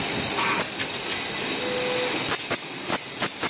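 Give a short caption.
Automatic nut thread-checking and sorting machine running: a steady mechanical din.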